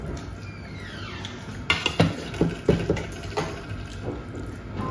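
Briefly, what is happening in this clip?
Eating by hand: irregular wet chewing and smacking sounds with light clinks of fingers and food against a plate.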